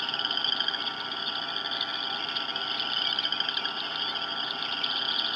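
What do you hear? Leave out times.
A continuous chorus of frogs trilling, steady throughout and pitched high.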